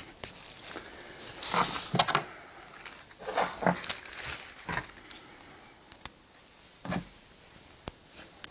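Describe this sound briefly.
Small steel hardware (flat washers, lock washers and nuts) clinking and jingling in the hand and on the bench as it is fitted onto a bench vise's mounting bolts, with irregular clicks, scrapes and a few louder knocks.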